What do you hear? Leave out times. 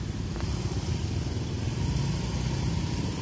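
Motor scooter riding at low speed in slow street traffic: its engine and those of the surrounding scooters and motorcycles make a steady low rumble.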